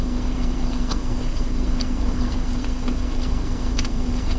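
A person chewing a mouthful of soft apple crisp donut, with faint, irregular mouth clicks, over a steady low hum.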